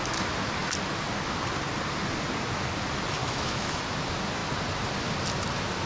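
Steady outdoor rushing noise, like running water or wind, with a few light clicks and taps. The sharpest click comes about half a second in.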